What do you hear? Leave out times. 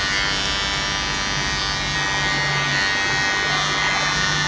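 Electric dog grooming clippers running with a steady buzz.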